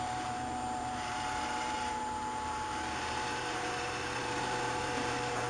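Robot vacuum cleaner running: a steady motor hum with a constant whine and the hiss of its suction and brushes, unchanging throughout.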